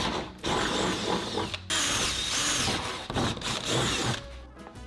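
Cordless drill running in about four bursts, its motor whine rising and falling as the trigger is squeezed and let go, with a few lighter clicks near the end.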